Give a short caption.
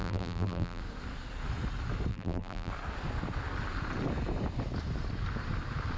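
Wind buffeting a helmet or chest-mounted GoPro's microphone as a mountain bike rolls fast down a bike-park trail: a steady, loud rumble with a shifting hiss from the riding underneath.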